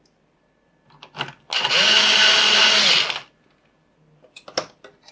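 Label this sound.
electric screwdriver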